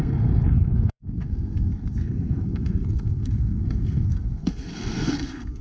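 Wind rumbling on the microphone aboard a small boat on choppy water, broken by a brief cut-out about a second in. Near the end comes a short rush of hiss, then a couple of sharp knocks.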